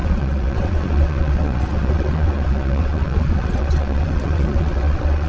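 Steady low rumble inside a parked car's cabin: the idling engine with the air conditioning running.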